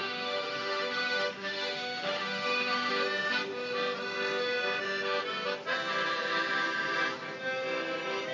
Rynek Kościuszki, Białystok, Poland - (126 BI) Accordeonist
Binaural recording of an accordionist playing.
Recorded with Soundman OKM on Sony PCM D100
województwo podlaskie, Polska